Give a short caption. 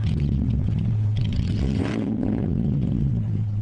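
Straight-piped Holden Commodore SV6 V6 engine running with no mufflers.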